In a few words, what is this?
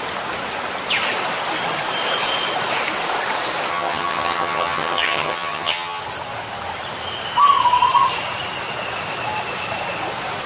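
zebra dove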